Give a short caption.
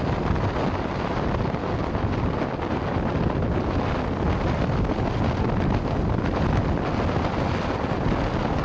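Steady wind rush on the microphone of a Yamaha Sniper 155 motorcycle riding at speed, with its engine and road noise underneath.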